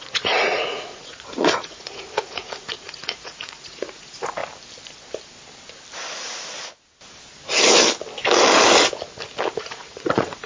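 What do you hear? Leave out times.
Close-miked eating of Sichuan Chapagetti black-bean instant noodles: wet chewing and small mouth clicks.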